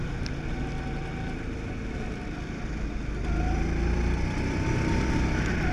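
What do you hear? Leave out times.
Go-kart engine heard from the driver's seat during a lap.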